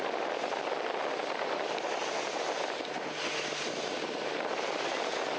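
Boat under way: a steady rush of wind and water with a low engine hum underneath.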